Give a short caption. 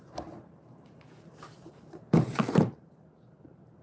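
A plastic snack container being handled and picked up.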